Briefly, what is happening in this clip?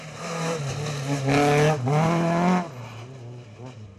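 Rally car engines revving hard through corners, one car after another, the pitch climbing and dropping sharply as the drivers lift, brake and change gear. Among them is a Mk2 Ford Escort.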